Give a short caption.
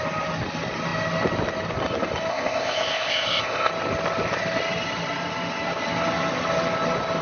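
Street traffic heard from inside a moving vehicle: steady road rumble, with a motor whine that rises slowly in pitch as the vehicle gathers speed.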